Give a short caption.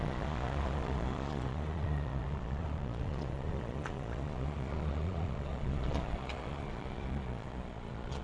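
Motor traffic and engines running steadily at low speed, with a few light clicks.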